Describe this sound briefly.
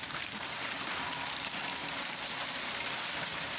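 Forestry mulcher head on a tracked compact loader shredding brush and saplings: a steady, dense crackling hiss of wood being chewed up over a faint engine drone.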